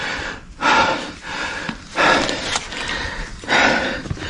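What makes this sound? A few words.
breathing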